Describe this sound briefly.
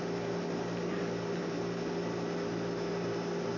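A steady low mechanical hum made of several fixed tones, with a few faint small clicks and taps now and then.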